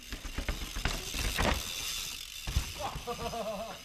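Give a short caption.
Mountain bike ridden down through a rock garden: tyres knocking and skittering over rocks and roots.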